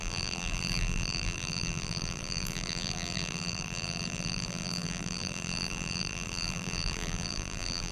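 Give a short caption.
Crickets and other insects.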